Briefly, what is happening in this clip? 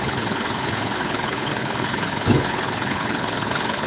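Diesel car engine idling steadily, heard at the open engine bay, running on Liqui Moly 5W-30 Molygen oil with an oil additive.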